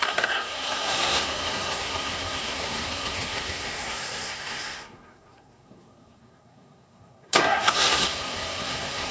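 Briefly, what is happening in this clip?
Dodge truck's 318 V8, fitted with a new aftermarket four-barrel carburettor, running.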